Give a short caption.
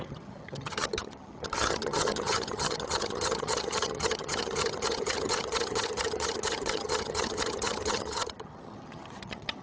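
Hand-cranked 1890s Singer 12K sewing machine stitching through denim, its needle mechanism clicking in a rapid, even rhythm.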